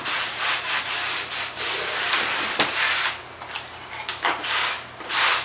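A wet rag rubbing in repeated short strokes over old washi paper on a wooden shoji screen, soaking it so the old glue loosens. There is a short knock about two and a half seconds in.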